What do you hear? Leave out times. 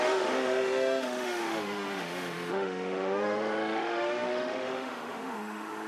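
Peugeot 205 Rally's four-cylinder engine revved hard through the gears during a slalom run.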